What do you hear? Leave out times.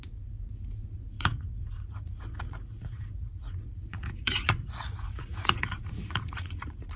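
Hard plastic action figure and its bow being handled and posed by hand: scattered faint clicks and rubbing.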